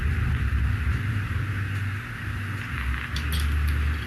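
Low, uneven rumble of a diecast Johnny Lightning Dodge van's small wheels being rolled back and forth on a cutting mat. The van has a rolling issue: a wheel wobbles.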